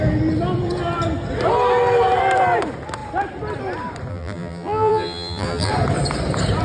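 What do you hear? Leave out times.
Basketball game on an indoor hardwood court: the ball bouncing on the floor amid players' and spectators' voices and shouts, echoing in a large gym hall.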